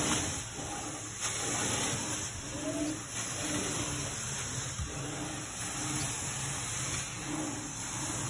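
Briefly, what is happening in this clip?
Carpet steam-cleaning extraction wand drawn back and forth over carpet.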